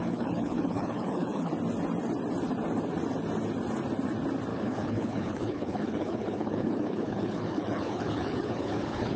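Large military transport helicopter flying low overhead, its rotor and engines making a loud, steady noise, with wind buffeting the microphone.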